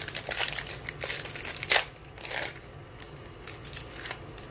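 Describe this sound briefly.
A 2020 Panini Select foil card pack's wrapper crinkles as it is torn open by hand.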